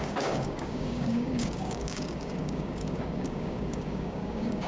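Metal tag and charms on a cat's collar jingling in small scattered clinks as the cat shifts under a petting hand, with a soft thump about half a second in.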